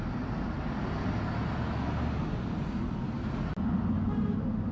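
Steady street din of a busy roadside bazaar, mostly the rumble of vehicle traffic. It breaks off for an instant about three and a half seconds in and carries straight on.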